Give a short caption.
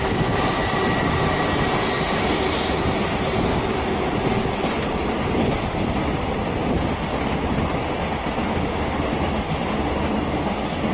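Container freight train hauled by a JR Freight EF210 electric locomotive, with Koki 100 container wagons, approaching and passing.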